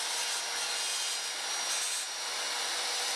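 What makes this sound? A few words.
circular saw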